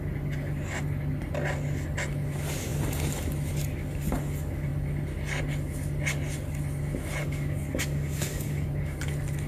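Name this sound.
handling noise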